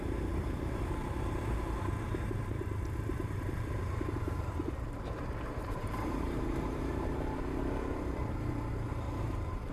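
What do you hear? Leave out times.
Royal Enfield Himalayan's single-cylinder engine running as the bike rides along.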